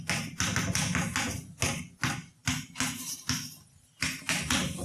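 Chalk on a blackboard while an equation is written: a quick irregular series of sharp taps and short scratches, a few each second, with a brief pause a little past the middle.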